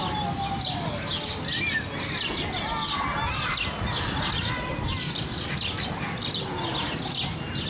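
Small birds chirping busily: a fast run of short, high chirps, with a few lower wavering calls among them.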